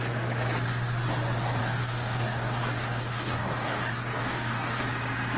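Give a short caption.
Rollem JetSlit rotary business card slitter and its C.P. Bourg sheet feeder running, a steady machine hum with a constant high whine and light clicking as sheets feed through.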